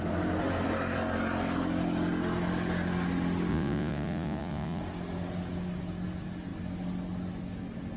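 A motor vehicle passing by. Its engine hum and road noise grow louder to a peak about one and a half to two and a half seconds in, then fade away.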